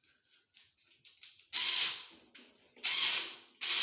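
Black & Decker cordless screwdriver driving a screw into a shower rod's wall mount, run in three short bursts about a second apart, each starting sharply and fading, after a few faint clicks of the bit on the screw.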